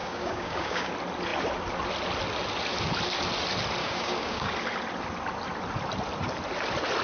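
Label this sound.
water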